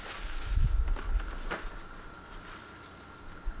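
Rustling and crinkling of tissue paper and a paper gift bag as a present is torn open, with a dull low thump about a second in.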